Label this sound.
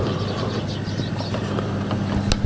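click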